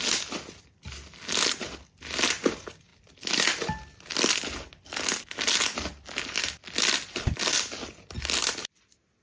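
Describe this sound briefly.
Slime being squeezed and pressed by hand, giving sharp crackles and pops.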